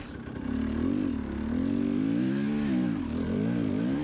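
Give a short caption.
Husqvarna TE 300 two-stroke enduro bike's engine, ridden through snow.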